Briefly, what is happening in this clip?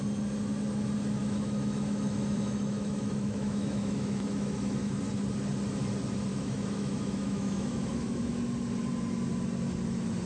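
Boeing 717's rear-mounted Rolls-Royce BR715 turbofans at low power, heard inside the cabin as a steady hum.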